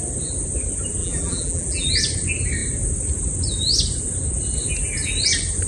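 Countryside ambience: a steady high-pitched drone of crickets, with a bird repeating a short call that sweeps sharply upward every second or two.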